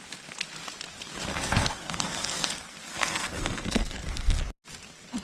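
Rustling and crackling of dead leaves, twigs and a plastic raincoat as a gloved hand works through forest-floor litter picking a mushroom, in a few uneven bouts that break off suddenly near the end.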